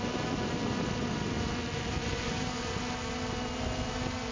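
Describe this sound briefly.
Walkera Tali H500 hexacopter in flight, heard from its onboard camera: a steady buzz from its motors and propellers, with wind rushing over the microphone.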